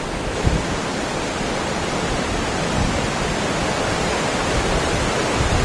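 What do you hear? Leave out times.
Steady rush of flowing river water.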